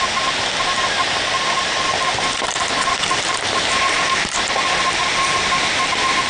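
Steady rush of a fast mountain river over rocks, with a few sharp clicks around the middle, the loudest one about four and a half seconds in.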